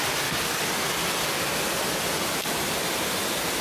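Steady rush of falling water from Turner Falls, a large waterfall, with a couple of low thumps near the end.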